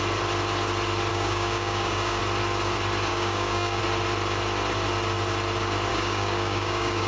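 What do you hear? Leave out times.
Bush WMNB712EW washing machine draining between rinses: its drain pump runs with a steady low hum and a few higher tones over it.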